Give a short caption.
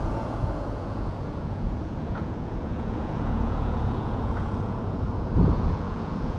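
City street ambience: a steady wash of road traffic noise.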